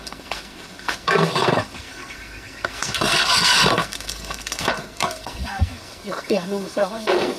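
Aluminium steamer pot and lid being handled: scraping and a second-long rush of noise as the domed lid goes on, then two sharp metal clinks about four and a half seconds in.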